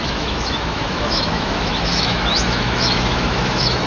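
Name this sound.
street traffic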